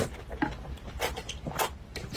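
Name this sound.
noodle slurping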